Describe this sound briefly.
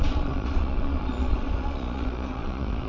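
Low, steady rumble of a Class 450 diesel multiple unit's engine as the train shunts, fading gradually.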